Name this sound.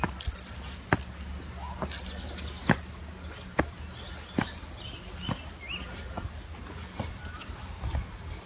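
footsteps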